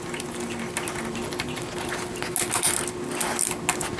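Gearbox drain plug being threaded back in and tightened under a shifter kart: a quick cluster of sharp metallic clicks about two and a half seconds in, then a few softer clicks shortly after.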